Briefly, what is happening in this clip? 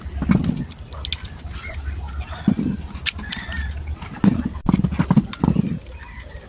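Irregular clicks, taps and light knocks as a Makita electric planer's housing is handled and a part is fitted into its side.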